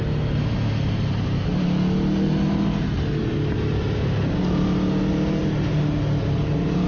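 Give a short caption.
Aprilia RSV4 Factory's V4 engine heard from on board the moving motorcycle, its pitch climbing and dropping back several times as it accelerates and shifts or rolls off the throttle, over a steady rush of wind noise.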